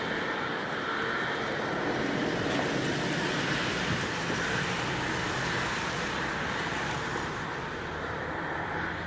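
The Overland passenger train, led by NR class diesel NR45, receding into the distance: a steady rushing rumble that slowly fades, with wind on the microphone.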